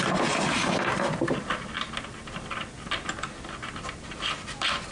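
Scattered light clicks and scratches of hands handling a pickup's output jack and washer at the tail end of an acoustic guitar, with a sharper click about a second in and a few more near the end.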